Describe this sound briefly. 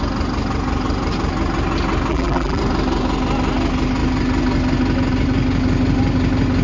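Farm tractor's diesel engine running steadily while it pulls a potato planter through tilled soil.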